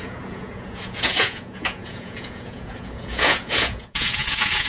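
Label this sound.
frying food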